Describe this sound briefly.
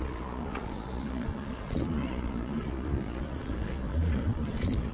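Steady low wind and road noise on the microphone of a moving bicycle, with a few sharp clicks and rattles from the bike.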